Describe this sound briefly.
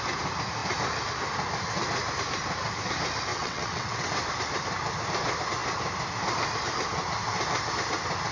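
Twin ALCO diesel locomotives approach and pass at speed, their engines growing louder.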